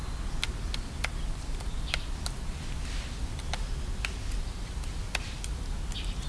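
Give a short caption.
Eurasian tree sparrow pecking grain from a plastic feeding tray: sharp, irregular ticks over a steady low rumble.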